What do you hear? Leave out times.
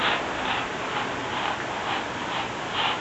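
Scottish Fold cat licking a coarse, bristly litter-trapping mat.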